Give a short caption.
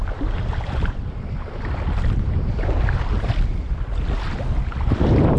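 Wind buffeting the microphone with a steady rumble.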